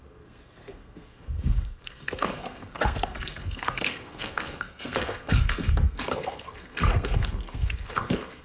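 Hands squeezing and stretching clear slime full of tiny fruit slices: wet squishing with many sharp sticky clicks and pops, starting about a second in.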